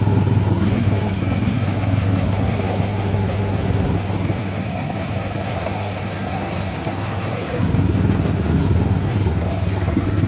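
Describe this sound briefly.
Small single-engine riding-mower engine on a six-wheel, four-wheel-drive garden tractor built from two MTD riders, running steadily on a test drive.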